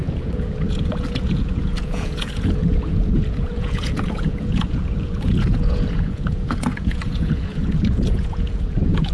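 Wind buffeting the microphone and water lapping against the hull of a small outrigger fishing boat drifting on choppy sea, with scattered light clicks and knocks as fishing line is handled. A faint steady hum sits underneath, coming and going.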